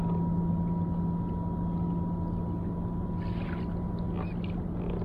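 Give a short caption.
A hooked kokanee splashing at the surface beside a kayak as it is brought to the landing net.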